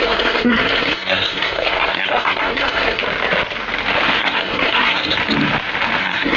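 Plastic bag of dry fishing groundbait crinkling as it is opened, and the crumbly bait pouring out of it into a plastic bucket, a continuous crackling rustle.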